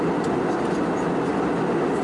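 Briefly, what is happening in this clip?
Steady cabin noise inside an Airbus A319 airliner in flight: the constant sound of airflow and engines heard from a window seat over the wing, with a few faint ticks.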